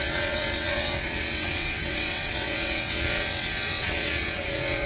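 Andis five-speed corded pet clipper running with a steady, even buzz as it trims the fur under a dog's chin.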